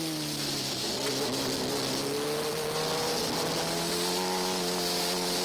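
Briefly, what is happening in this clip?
Formula Student race car's engine heard from on board.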